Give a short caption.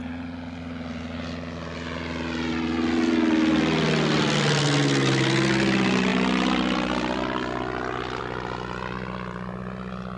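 Gipsy Major engine sound of a model Tiger Moth biplane.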